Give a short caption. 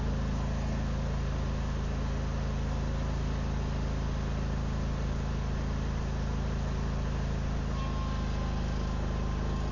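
Steel Green spreader-sprayer's Vanguard 21 hp V-twin engine running steadily.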